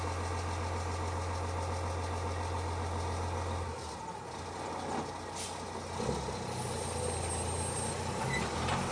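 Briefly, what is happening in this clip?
Heavy-duty wrecker's diesel engine running steadily during a winch recovery.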